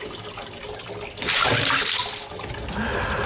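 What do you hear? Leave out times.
Bathroom tap running, a faint steady hiss of water.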